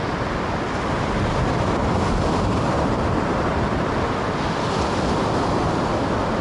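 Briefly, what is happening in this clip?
Surf breaking on a sandy beach, a steady wash of waves that swells louder a few times as bigger waves come in, with wind on the microphone.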